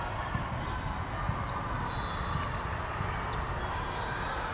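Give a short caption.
Volleyballs being struck and bouncing, many sharp slaps scattered over the steady din of a large sports hall with several courts in play.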